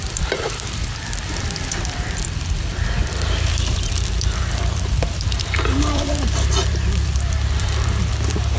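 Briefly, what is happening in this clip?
Egg frying in oil in a nonstick pan: light sizzling and crackling.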